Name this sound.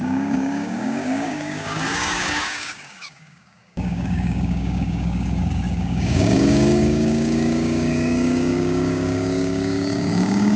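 drag car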